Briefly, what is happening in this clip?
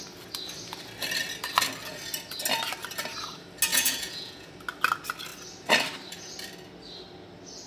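Metal cans knocked and scraped against a stainless-steel bowl as thick cream is tipped and shaken out of them: scattered clinks and scrapes.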